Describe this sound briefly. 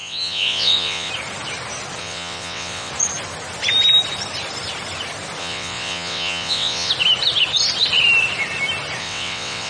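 Small wild songbirds chirping and trilling on and off, over a steady background hiss.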